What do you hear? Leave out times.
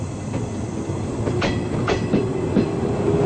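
Yellow JR West 115 series local electric train rolling slowly past during shunting, its wheels clacking over rail joints and points in irregular clusters.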